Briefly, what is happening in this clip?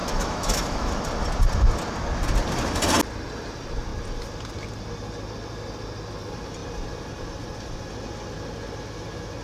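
Cab noise of a 1977 Ford F-250 pickup on the move: engine drone and road noise.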